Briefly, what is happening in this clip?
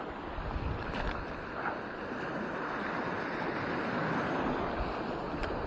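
Small waves breaking and washing over a pebble and shingle shore, a steady rushing surf, with wind on the microphone.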